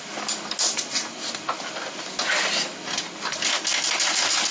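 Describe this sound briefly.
A few scattered knocks and clanks.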